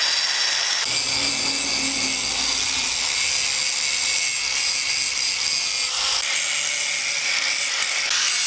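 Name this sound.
angle grinder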